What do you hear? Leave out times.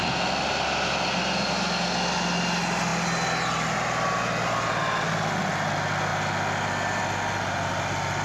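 Tractor diesel engines running hard under load across several edited shots.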